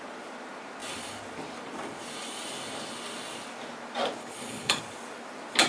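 Lace curtain fabric rustling as it is handled and hung, with a few sharp clicks near the end as it is fastened to the curtain rod.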